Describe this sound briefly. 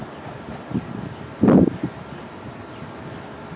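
Wind buffeting the microphone outdoors.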